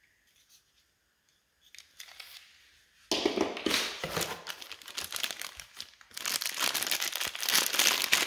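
Packaging crinkling and rustling as it is handled and unwrapped. It is faint at first, then comes in two long, loud spells of crackling about three and six seconds in.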